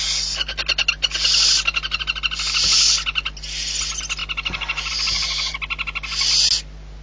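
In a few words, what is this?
barn owl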